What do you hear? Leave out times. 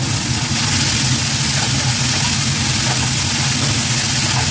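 Ground spice paste sizzling steadily as it is sautéed in oil in a nonstick frying pan, being cooked down until fragrant. A silicone spatula stirs and scrapes through it, over a steady low hum.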